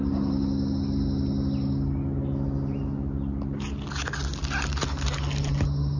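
A photo album page being turned, its plastic sleeves crinkling and clicking for about two seconds starting some three and a half seconds in, over a steady low hum.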